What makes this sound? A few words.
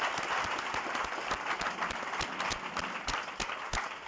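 applause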